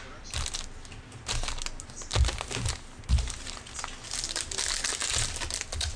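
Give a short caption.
Foil trading-card pack wrappers being torn open and crinkled in several bursts, with a few sharp knocks.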